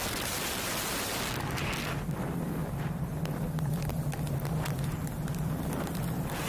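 Heavy wind buffeting on a camera microphone held outside a moving car, over the low rumble of the car on the road, with a steady low hum setting in about one and a half seconds in.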